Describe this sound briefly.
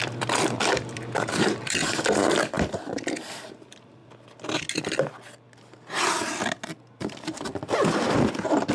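Cardboard shipping case being cut and torn open: scraping, ripping of packing tape and rustling, knocking cardboard.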